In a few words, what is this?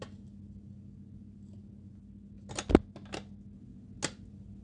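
hand tools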